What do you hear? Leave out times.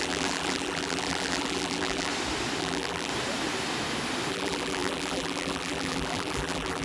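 Steady rushing of a fast mountain river through a small canyon, an even roar with no breaks.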